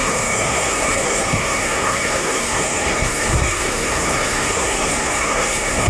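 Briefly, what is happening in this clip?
Handheld hair dryer running steadily, blowing air through a Pomeranian's thick coat, with a few faint knocks.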